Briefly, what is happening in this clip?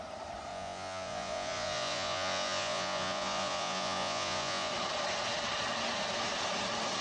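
Two electric trains, a JR East E353 limited express and an E233 commuter train, passing beneath on adjacent tracks.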